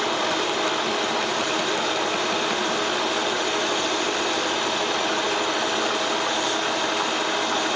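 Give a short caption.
Metal lathe running steadily with a steady gear whine at several pitches, while a carbide tool is hand-fed across the face of a large flat belt pulley held in the chuck.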